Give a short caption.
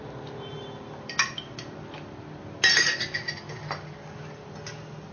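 A metal spoon clinking against a stainless steel mixing bowl.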